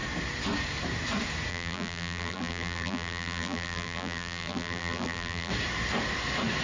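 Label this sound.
steam locomotive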